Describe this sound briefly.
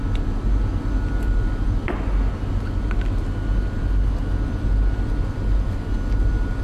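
Steady low rumble of workshop background noise.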